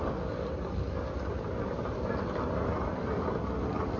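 Airport moving walkway running with a steady low rumble, mixed with the hum of a large terminal hall.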